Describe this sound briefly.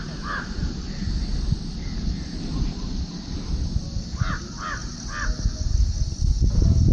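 A crow cawing: a quick run of five caws.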